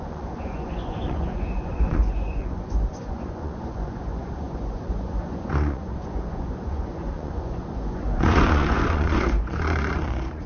Storm Eunice from Open Window with Rattling Fluttering Roof Foil
Processed with compressor, limiter and EQ in Ableton Live 11.1, to make the sound fuller and more realistic.
In February 2022, storm Eunice blew across Europe, incl. here in the southern Limburg province of the Netherlands. Recorded from a room in a house, near a partly opened (tilted) window. A defining sound is the rattling, fluttering noise of a loosened foil underneath roof tiles.
wind, cyclone, gusts, storm-eunice, climate, open-window